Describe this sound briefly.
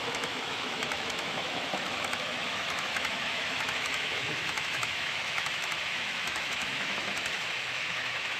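Model trains running on a model railway layout: a steady rushing whir of small motors and wheels on track.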